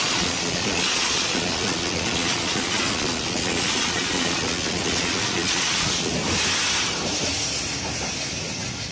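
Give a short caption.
Pakistan Railways express passenger coaches passing close by at speed: a steady rush of steel wheels on rail, with a repeated clickety-clack as the wheels cross rail joints.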